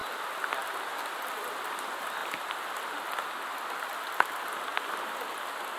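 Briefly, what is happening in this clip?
Rain falling steadily through the forest canopy, a soft even hiss with single drops landing close by as sharp ticks.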